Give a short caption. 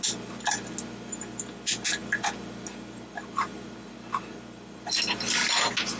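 Flashlight parts and an LED board being handled and fitted together.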